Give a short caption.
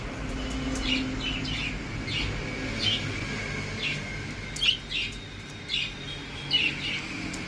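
Budgerigars chirping: about a dozen short, high chirps at uneven intervals over a steady low hum.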